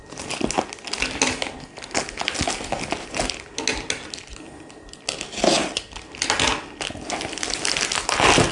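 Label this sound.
plastic bag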